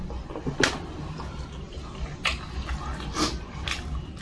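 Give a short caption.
Close-miked eating by hand: wet chewing and lip smacks with fingers squelching through soft food, heard as a string of short wet clicks.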